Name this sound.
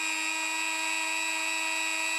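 rotary tool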